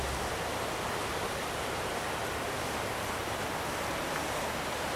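Small rocky stream rushing over rocks in riffles, a steady even rush of moving water.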